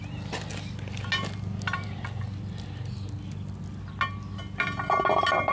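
Cast-iron Dutch oven lid being set onto the pot with a lid lifter. A few faint knocks come first. From about three and a half seconds in there is a cluster of metal-on-metal clanks and scrapes with a short ringing tone.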